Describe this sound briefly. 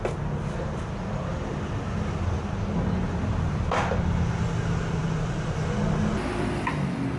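Steady low rumble of city traffic.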